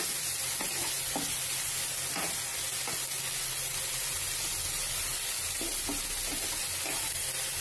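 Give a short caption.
Prawns, onion and green chillies sizzling in butter in a non-stick kadai while a spatula stirs them. A steady hiss runs under scattered clicks and scrapes of the spatula on the pan.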